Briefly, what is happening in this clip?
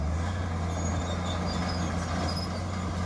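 Heavy earthmoving machine's diesel engine running steadily under work, its low note dipping briefly now and then.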